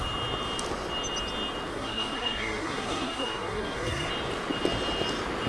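Steady low rumble of rail and city traffic at a railway station, with a faint high steady whine that comes and goes.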